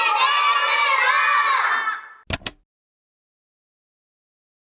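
A group of children shouting together, cutting off about two seconds in, followed by two quick clicks and then silence.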